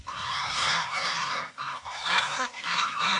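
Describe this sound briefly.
A flock of domestic geese and ducks calling, with many overlapping goose honks.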